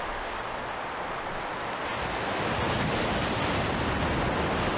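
Soft, even rushing of sea waves, swelling slightly about halfway through.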